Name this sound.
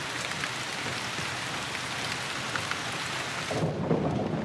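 water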